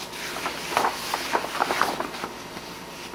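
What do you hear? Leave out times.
Old scrapbook pages and a yellowed newspaper rustling and crackling as they are handled and turned by hand, in two bursts.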